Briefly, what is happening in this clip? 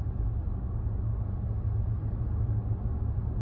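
Steady low rumble of road and engine noise inside a moving car's cabin.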